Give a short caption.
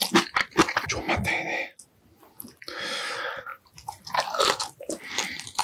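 Close-miked chewing and biting of food, with wet smacks and crunches in quick, irregular succession.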